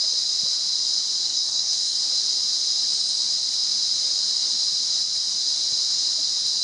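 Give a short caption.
Cicada buzzing: a loud, continuous high-pitched drone that holds steady without a break.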